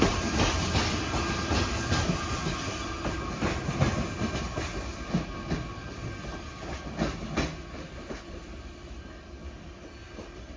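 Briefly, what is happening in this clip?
Electric narrow-gauge panoramic train pulling out of a station: a steady electric whine with a tone that rises in pitch as it speeds up, a low rumble, and wheels clacking over rail joints as the cars pass.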